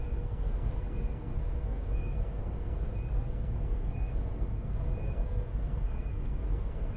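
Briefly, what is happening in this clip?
Cab noise of a 2010 Pierce Velocity fire engine cruising at highway speed, with a steady low drone from its Detroit Series 60 diesel and the road.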